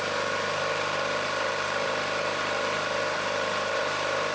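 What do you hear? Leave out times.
Small crawler dozer's engine running steadily as it works a boom.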